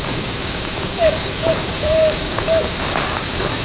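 Footsteps and rustling brush underfoot while walking through forest undergrowth, scattered short knocks and snaps, with four short tonal sounds, like brief whines, in the middle.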